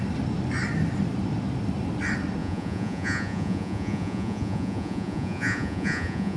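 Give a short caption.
A bird giving short, harsh calls, about ten of them at uneven intervals, in two groups.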